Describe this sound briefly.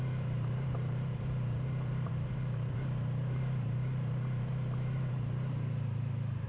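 Yamaha YZF-R3's parallel-twin engine running steadily under way, over a constant noise of wind and tyres on loose gravel.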